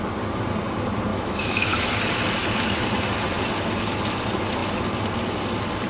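Beaten egg poured from a bowl into a frying pan of hot olive oil, sizzling as it hits the pan. The sizzle starts about a second in and carries on steadily.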